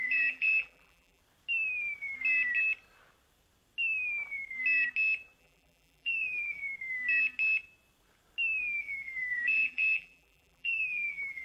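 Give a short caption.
Hunting dog's beeper collar sounding its point signal.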